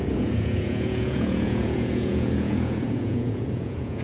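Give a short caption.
A motorcycle engine running steadily, a low even drone with no clear revving.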